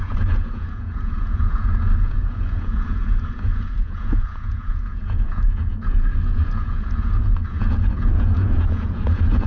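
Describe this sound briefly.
Wind rumbling and buffeting on a GoPro Hero 8's microphone during a fast ski descent, over the steady hiss of 4FRNT Devastator skis sliding on snow.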